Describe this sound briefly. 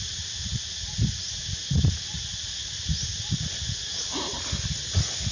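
Steady, high-pitched insect chorus hissing throughout, with irregular low thumps and rustles over it.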